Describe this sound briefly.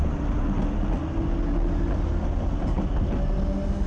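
Six-car DART class 8100 electric multiple unit pulling away close by, its traction motors whining up in pitch as it gathers speed, wheels clacking over the rail joints.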